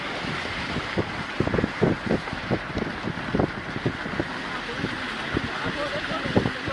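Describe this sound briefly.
A vehicle horn honks on a street.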